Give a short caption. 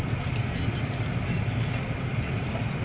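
Idling engines in a standstill traffic jam, heard from inside a car's cabin: a steady low hum.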